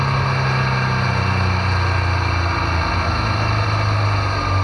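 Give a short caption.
BMW R1200 GS Adventure's boxer-twin engine heard close up.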